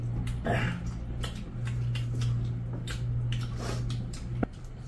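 Eating sounds: fingers squishing and mixing curried rice against steel plates, with scattered short clicks and mouth smacks. A steady low hum runs underneath and cuts off suddenly near the end.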